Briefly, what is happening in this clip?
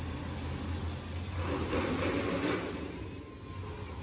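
Monster truck's supercharged V8 engine running loud.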